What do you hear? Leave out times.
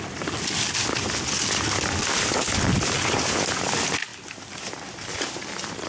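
Leaves and twigs rustling and crackling as a horse pushes through woodland undergrowth, with scattered sharp snaps.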